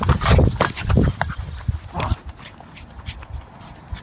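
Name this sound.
footsteps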